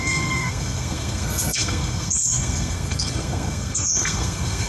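A baby long-tailed macaque gives three short, high-pitched cries, each sliding down in pitch, at about one and a half, two and three and a half seconds in.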